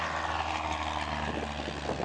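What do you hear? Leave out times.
Cessna 172R Skyhawk's four-cylinder engine and propeller running at takeoff power as the plane lifts off and climbs past.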